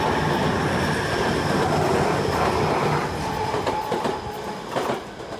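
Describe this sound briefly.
Tokyu 5050-4000 series commuter train running past the platform, its wheels clattering over the rail joints, with a thin high whine over the rumble in its later part.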